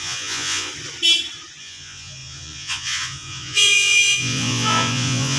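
A vehicle horn blares once for under a second about three and a half seconds in, right after two brief high toots, and then an engine runs steadily. A low engine rumble sits underneath at the start.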